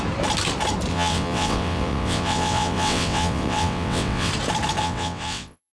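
Outdoor street ambience thick with quick sharp clicks and taps and a steady tone that comes and goes; it cuts off to silence about five and a half seconds in.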